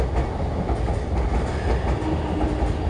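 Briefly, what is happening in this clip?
An orange-and-green electric commuter train pulling into the platform, passing close by with a heavy low rumble and wheels clattering over the rails.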